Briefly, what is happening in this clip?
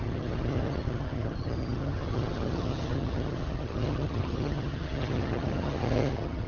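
Strong wind blowing on the microphone over the rush of waves and water along the hull of a sailing yacht heeled hard in rough, whitecapped sea. The noise is dense and steady, heaviest in the low end.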